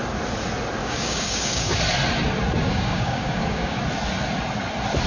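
Bystronic ByStar 4020 fiber laser cutting sheet metal: a steady low machine rumble with a hiss that surges and fades several times, loudest about one and a half seconds in, as the head pierces and cuts the plate.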